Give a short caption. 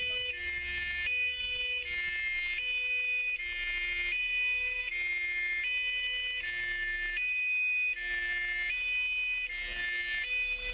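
Two-tone hi-lo fire siren on a Mercedes-Benz 308D fire van.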